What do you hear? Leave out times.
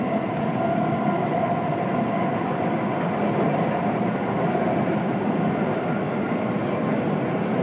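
Taipei Metro Red Line train heard from inside the carriage as it pulls away from a station.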